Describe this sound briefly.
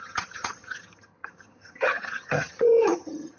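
Metal spoon stirring a wet turmeric paste in a stainless steel bowl, clinking and scraping against its sides.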